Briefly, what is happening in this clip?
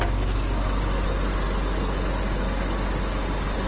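Repair-bench work over a steady low hum.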